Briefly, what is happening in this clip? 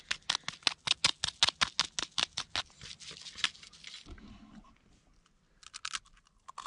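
A plastic instant-ramen wrapper crinkles and tears as it is opened.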